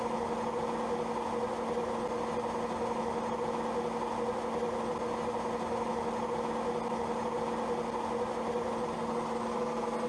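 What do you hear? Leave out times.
Old Zanussi automatic washing machine on its spin cycle, giving a steady, unbroken hum with a strong even pitch. The whole machine is vibrating and humming more than its owner thinks it should, and he doesn't know why.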